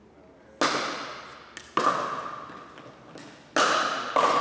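Pickleball rally: solid paddles striking the plastic ball, four loud hits with fainter taps between them. Each hit echoes around the gym.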